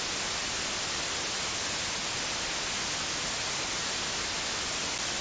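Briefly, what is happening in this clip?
Loud, steady static hiss like white noise, standing in for the programme sound as a signal or recording fault.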